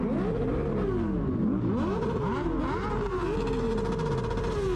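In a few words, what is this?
motorcycle engine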